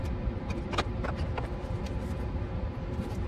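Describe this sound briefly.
Scattered sharp clicks and knocks of hard resin statue parts being handled and fitted together on their pegs and magnets, over a steady background hum.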